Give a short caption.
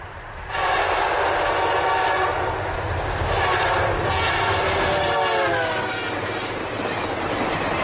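A VIA Rail F40PH-2 diesel locomotive's air horn sounds as the passenger train approaches.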